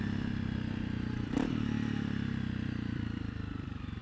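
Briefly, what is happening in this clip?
Honda CRF300L's single-cylinder four-stroke engine running through a Yoshimura RS-4 full exhaust, heard from on the bike. The engine note falls gradually.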